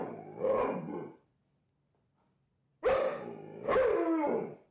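Dog barking at its own reflection in a glass closet door: two barks at the start, then after a pause of about a second and a half two more, the last one drawn out and falling in pitch.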